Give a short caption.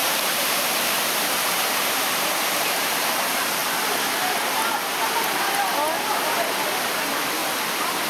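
Wide waterfall pouring over a low wall into shallow running water, a steady, loud rush with no pause.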